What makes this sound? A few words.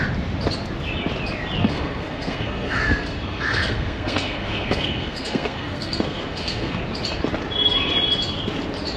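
crow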